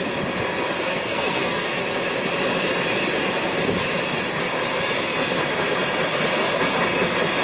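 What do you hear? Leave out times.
Empty coal cars of a long freight train rolling past: steel wheels on the rails making a steady rumble and clatter, with faint high squealing tones over it.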